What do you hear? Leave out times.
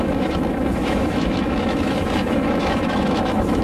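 Motor launch's engine running steadily at an even pitch, with wind noise on the microphone.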